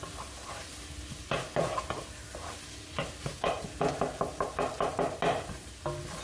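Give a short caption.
Wooden spoon stirring and scraping sausage and vegetables in a pan, over a steady sizzle of frying.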